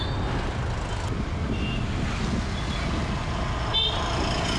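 Motorcycle ridden at speed: heavy wind rush on the microphone over the engine and road noise, with a short horn toot about four seconds in.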